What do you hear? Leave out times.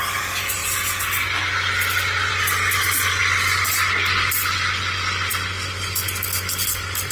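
Espresso machine steam wand steaming milk in a stainless steel pitcher for a latte.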